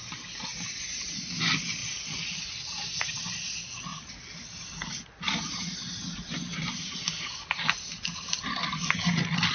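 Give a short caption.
A small paper-wrapped toy car pushed by hand across a wooden desktop and taped plastic: faint rolling and rubbing that comes and goes, with scattered small clicks.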